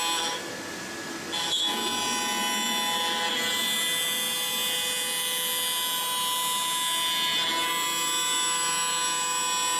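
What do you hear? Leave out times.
CNC vertical machining center milling AL6061 aluminium.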